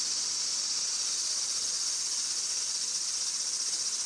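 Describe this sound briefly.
A steady, high-pitched drone from a chorus of insects.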